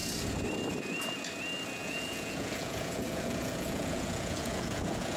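Level crossing warning alarm sounding its two-tone yodel, then cutting off about halfway through as the half barriers rise at the end of the crossing sequence.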